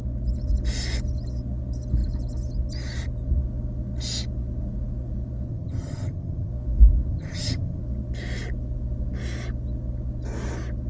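Barn owl nestlings giving their hissing begging calls: short, breathy rasps about once a second while the female tears food for them. A steady low hum runs underneath, and one dull thump comes about six and a half seconds in.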